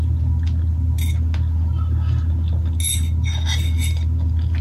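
A fork clinking and scraping against a plate, with a short cluster of light clinks about three seconds in, over a steady low hum.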